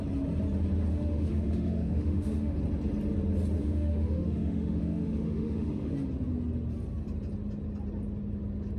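Inside a Scania OmniCity CN230UB city bus on the move: a steady low rumble under a loud ventilation fan, with a droning tone that sags lower about five and a half seconds in and climbs again near the end.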